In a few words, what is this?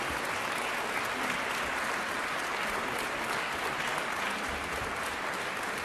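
audience applause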